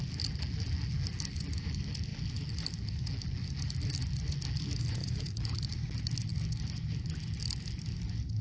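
Steady low rumble of wind and water around a small paddle craft on open sea, with a fine crackle of small irregular ticks.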